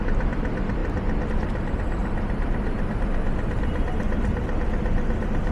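Pedestrian crossing signal ticking rapidly for the walk phase, fading after about three seconds, over a steady low rumble of traffic.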